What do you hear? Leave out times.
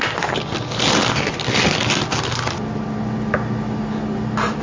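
Plastic granola bag crinkling as it is handled over a bowl.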